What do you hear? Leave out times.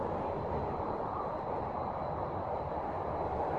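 Kyoto Municipal Subway 50 series train running in a tunnel, heard from inside the car.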